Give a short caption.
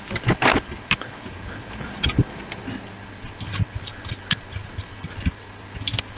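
Scattered light clicks and taps of hand tools (tweezers, side cutters, a soldering iron) and a circuit board being handled on a rubber work mat.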